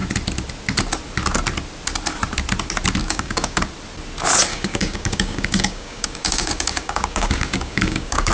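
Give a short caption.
Continuous typing on a ProtoArc XK01 tri-fold Bluetooth keyboard: a fast, dense run of light clicks from its low-profile plastic X-switch keys, with a couple of brief pauses.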